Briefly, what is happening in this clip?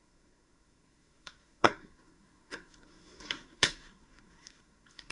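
Plastic CD jewel case being handled and opened: a series of sharp plastic clicks and snaps.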